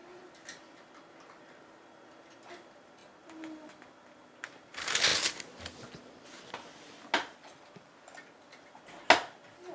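Bible pages being turned by hand: a longer rustle of paper about halfway through, then two sharp snaps of pages, the second the loudest, with light ticks of paper in between.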